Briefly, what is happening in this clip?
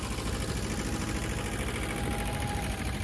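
Ford 1700 compact tractor's three-cylinder diesel engine running steadily as it pulls a single-bottom plow breaking new ground. It eases slightly as the tractor draws away.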